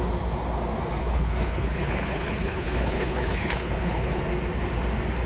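Miami Metrorail car running along the elevated track, heard from inside the cabin: a steady low rumble with a faint steady tone over it.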